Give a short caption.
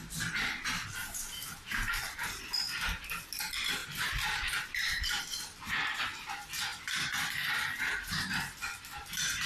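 A Parson Russell terrier frantically chasing disco-light spots on a tiled floor: a dense, rapid, irregular clatter of claws clicking and skittering on the tiles.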